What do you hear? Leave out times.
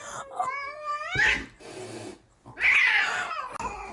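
Domestic cat at a window yowling.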